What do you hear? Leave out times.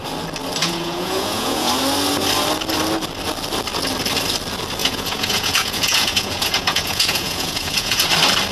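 Race car running flat out on loose gravel, heard from inside the cabin: a BMW E30's M50B25 straight-six over a constant clatter of stones and mud hitting the bodywork and windscreen.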